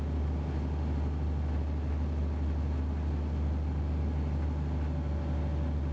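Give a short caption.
A small fishing boat's engine running steadily under way, a low, even hum, with water rushing past the hull and wake.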